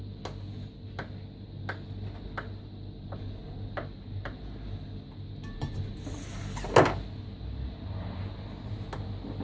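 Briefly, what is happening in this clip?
A kitchen knife cutting a block of fresh white cheese on a stainless steel tray: a run of faint clicks and taps as the blade meets the metal.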